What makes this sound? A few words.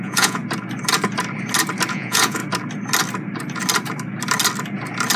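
sewing machine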